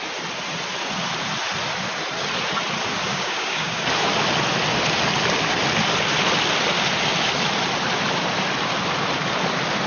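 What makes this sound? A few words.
stream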